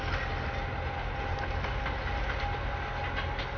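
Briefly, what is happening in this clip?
Passenger train coaches rolling away over station trackwork, the wheels clicking over rail joints and points while a thin wheel squeal sags slightly in pitch. The whole sound fades steadily as the train recedes.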